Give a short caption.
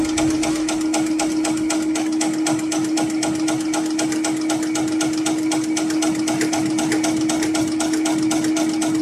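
HighTex 733PLC/R CNC extra-heavy-duty rope sewing machine running continuously, its needle making rapid, even stitches through a thick twisted rope to bar-tack the rope's end, over a steady motor hum.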